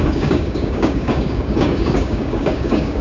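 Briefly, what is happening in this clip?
Narrow-gauge White Pass & Yukon Route passenger train running, heard from on board: a continuous rumble of wheels on the rails with a constant clatter of small clicks.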